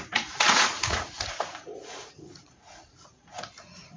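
A paper picture-book page being turned by hand, a crisp rustle and slide loudest about a second in, followed by softer handling of the page.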